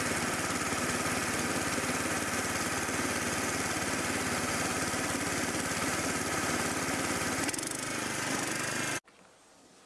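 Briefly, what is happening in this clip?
Small petrol engine of a MARKO tiller running steadily, driving a belt-driven snow blower attachment.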